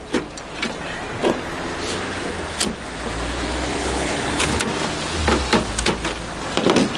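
Scattered sharp clicks and snaps of wire snips cutting through a microwave's internal wiring and of parts being handled. Under them is a low rumble that swells through the middle and fades near the end.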